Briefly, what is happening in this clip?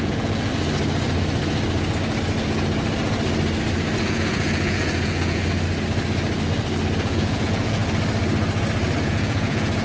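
Engine of a wooden river boat running steadily under way: a low, even hum that holds the same pitch throughout.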